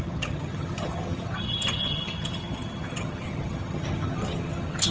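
Knife and fork clicking faintly against a plate a few times while cutting a pancake, over a steady low hum.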